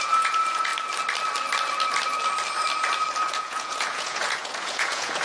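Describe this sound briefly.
Audience applauding at the close of a stage dance performance.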